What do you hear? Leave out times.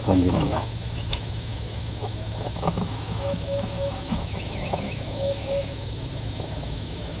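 Steady, high-pitched insect chorus with a fast pulsing texture.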